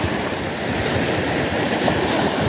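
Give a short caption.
Small sea waves washing in over a rocky shoreline, a steady wash of surf.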